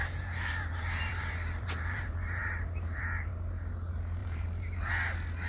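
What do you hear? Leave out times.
Crows cawing over and over, several calls overlapping in dense clusters.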